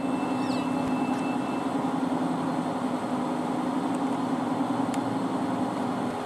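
Steady rushing drone of an airliner cabin in flight, engine and air-flow noise with a low hum under it, cutting in abruptly just after the start; the hum drops away near the end.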